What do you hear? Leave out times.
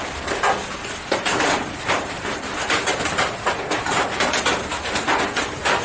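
A hen clucking, over a run of short, irregular clicks and scrapes from hand work.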